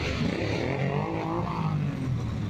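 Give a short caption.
A procession of motorcycles riding slowly past, their engines running at low speed.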